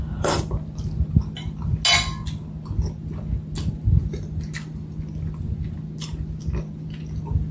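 A person chewing a mouthful of seafood boil in garlic butter sauce, with scattered wet mouth clicks and smacks. One sharper click comes about one and a half seconds in.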